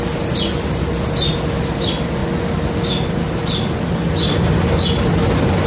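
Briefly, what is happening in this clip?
Birds and insects calling in trees.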